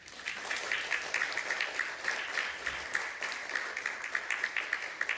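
Audience applauding: dense clapping from many hands that starts suddenly and keeps up steadily.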